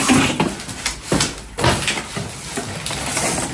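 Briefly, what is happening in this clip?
Handling noises of a manty steamer pot being unpacked: irregular rustling with scattered knocks.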